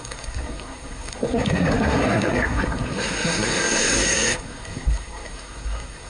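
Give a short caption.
Scuba diver's regulator exhaust heard underwater.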